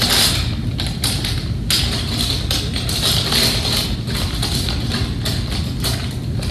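A zip-top plastic bag crinkling and paintbrushes clicking against each other as a hand rummages through them, in irregular rustles and light clicks.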